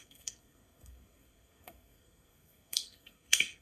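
Slime being mixed, giving scattered small sticky clicks and pops, with two louder pops about three and three and a half seconds in.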